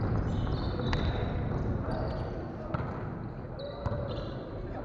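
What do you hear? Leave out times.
Echoing indoor volleyball play on a wooden gym floor.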